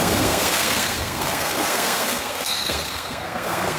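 Loud rush of churning, splashing pool water, starting abruptly and easing off gradually over a few seconds.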